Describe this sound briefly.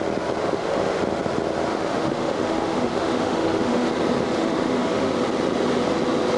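Light aircraft's engine droning steadily, heard from inside the cabin in flight.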